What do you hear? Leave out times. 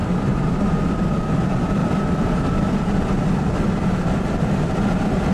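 Sports car engine and road noise heard from inside the cabin on a hard acceleration run.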